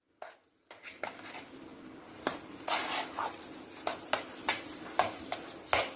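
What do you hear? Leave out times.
Thick, chilled milk cream (malai) being beaten by hand in a steel bowl to churn it into butter. A fast, uneven run of stirring strokes.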